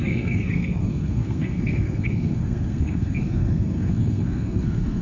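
Repeated short, high chirps and squeaks from a small animal, one or two a second, over a steady low rumble.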